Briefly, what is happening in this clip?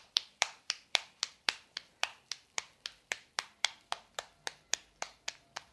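Hands slapping a ball of corn masa back and forth to flatten it into a tortilla.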